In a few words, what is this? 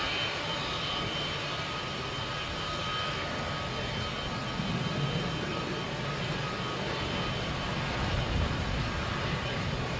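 jet engine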